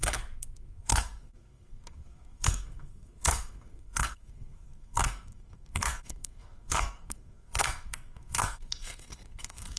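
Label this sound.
slime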